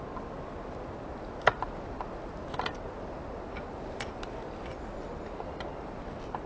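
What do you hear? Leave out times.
Scattered light clicks and taps from hands working on a chainsaw with its engine off.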